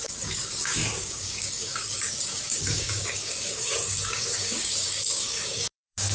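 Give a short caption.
Breaded, stuffed tortilla triangles shallow-frying in hot oil: a steady sizzle with small pops and crackles, and a fork clinking against the pan now and then as the pieces are turned.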